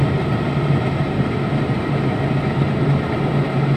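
Steady road and engine noise heard inside a moving car's cabin, a low even hum under a wide hiss.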